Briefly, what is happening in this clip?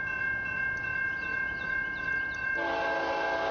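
Norfolk Southern freight locomotive's air horn sounding five separate chord blasts as the train approaches, the fourth the shortest, over the rumble of rail cars and a steady high-pitched ring.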